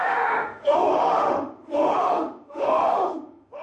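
A group of men shouting a haka in unison: four loud, hoarse chanted shouts about a second apart, then a pitched, held call begins near the end.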